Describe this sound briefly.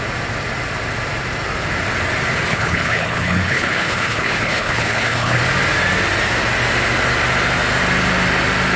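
Ford Bronco engine idling steadily.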